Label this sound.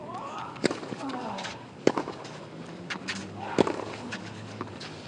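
tennis rally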